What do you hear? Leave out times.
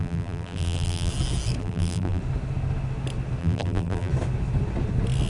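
Boat engine running steadily with a low rumble and hum.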